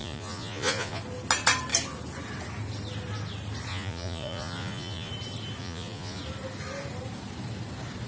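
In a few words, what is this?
utensils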